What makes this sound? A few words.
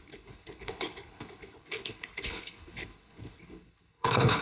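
screwdriver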